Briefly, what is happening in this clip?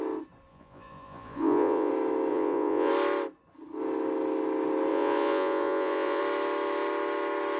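Southern Pacific six-chime steam whistle on Norfolk & Western 4-8-0 No. 475, sounding a chord of several notes at once.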